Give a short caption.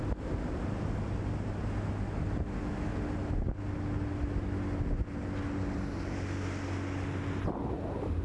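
Boat's outboard motor running steadily under way, with a low hum, and wind buffeting the microphone.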